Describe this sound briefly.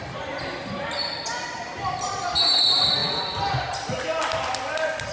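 Basketball game in a gym: a ball bouncing on the hardwood court amid spectators' and players' voices, echoing in the large hall.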